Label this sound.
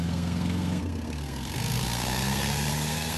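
tractor engine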